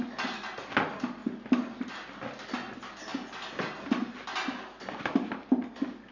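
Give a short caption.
Hands kneading bread dough in a plastic basin.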